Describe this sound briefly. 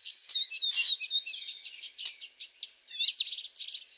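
Many small birds chirping and twittering over a steady, high insect trill.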